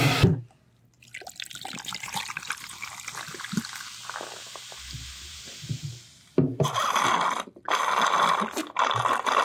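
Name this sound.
soda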